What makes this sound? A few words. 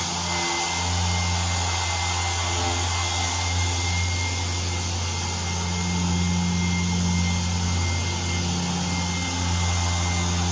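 car polisher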